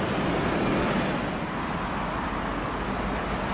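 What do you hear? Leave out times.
Jet noise from a British Airways Boeing 747-400's four Rolls-Royce RB211 turbofans as it lands and rolls out.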